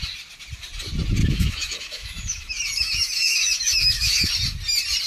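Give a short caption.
Sparrows fighting, with a dense, unbroken chatter of high, rapid chirps and squeaks. Bouts of low rumble run under it.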